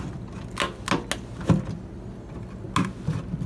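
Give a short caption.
Thin plastic Tupperware container being flexed and pressed by hand against a stainless steel sink, giving irregular sharp clicks and crackles in clusters as the ice shell inside is worked loose from the walls.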